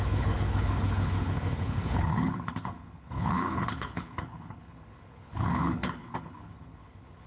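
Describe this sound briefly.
Mercedes-AMG GT S 4.0-litre twin-turbo V8 revved while stationary, each rev dropping off into a burst of crackles and pops through the exhaust: a pops-and-bangs tune.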